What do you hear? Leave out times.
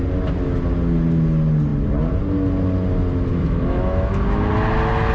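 Toyota GT86's stock 2.0-litre flat-four boxer engine, with a Tomei titanium catback exhaust, heard from inside the cabin on track. Its pitch climbs and drops several times as the car accelerates and slows.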